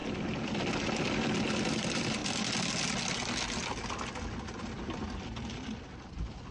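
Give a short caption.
Automatic car wash heard from inside the car: water spray and spinning cloth brushes scrubbing over the windshield and body, a dense rushing noise with a low rumble.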